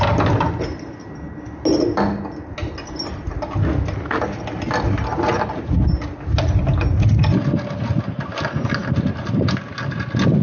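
Steel hoist chain clinking and rattling against metal as it is wrapped around and hooked to a bare engine block, with irregular metal-on-metal knocks.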